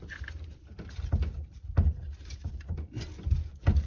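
A few dull knocks and clicks of hands working at a car's trunk-lid latch from inside the trunk, trying to shift a stuck latch.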